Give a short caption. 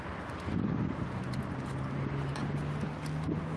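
Handling noise from someone climbing into a car's front passenger side: scattered clicks and knocks.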